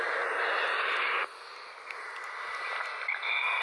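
Hiss and rushing noise from an old cassette tape recording, dropping abruptly about one and a half seconds in and coming back with a click and a thin steady whine near the end.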